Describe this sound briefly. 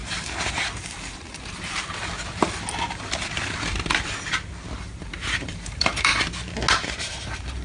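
Hands handling a plastic skate helmet and fiddling with its interior pads and straps.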